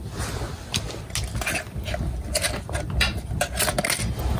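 Wood fire crackling and popping in a stainless-steel wood-gas stove, a string of sharp irregular snaps over a low rumble, with a few light clinks of small metal camping cups being pulled apart.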